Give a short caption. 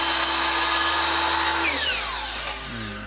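A DeWalt miter saw runs at full speed, its blade cutting across a glued-up hardwood cutting board blank to trim the edge square.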